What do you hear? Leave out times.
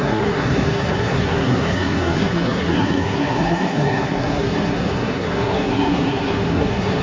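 Electric train sounds at a station platform.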